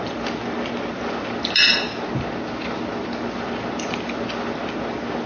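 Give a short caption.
Cutlery on a dinner plate.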